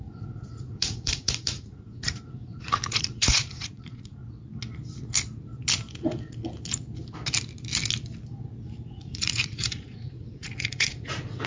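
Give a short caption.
Hands handling plastic candy holders, capsules and wrapped lollipops, making many sharp clicks and taps.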